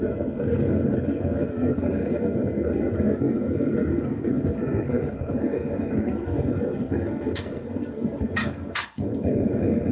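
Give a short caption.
Single-burner gas forge running on its first firing to cure the Satanite lining: the burner makes a steady low rushing noise.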